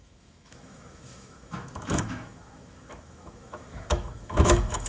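Key and lever handle of a stiff door lock being worked: a series of metallic clicks and rattles. The loudest come about two seconds in and in a cluster near the end.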